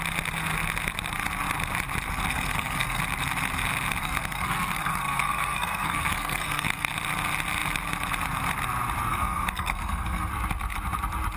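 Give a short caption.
Onboard sound of a racing go-kart's engine running at speed, its pitch rising and falling slowly as it accelerates out of and slows into corners, over a steady low rumble.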